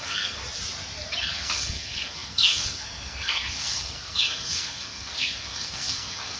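Birds chirping: a series of short, falling calls, about one or two a second, over faint background noise.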